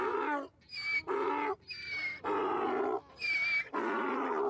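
Donkey braying: a run of alternating hee-haw calls that cuts off suddenly near the end.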